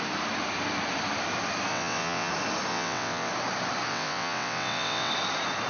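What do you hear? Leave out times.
Steady road traffic noise.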